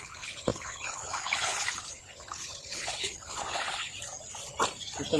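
Shallow pond water splashing and trickling at a low level, with a few sharp clicks. A short voice sound comes just before the end.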